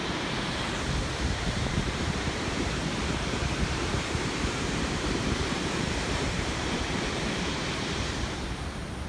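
Steady rushing of water shooting from the Buffalo Bill Dam's outlet jet into the river in the gorge below, with wind buffeting the microphone; the rush eases slightly near the end.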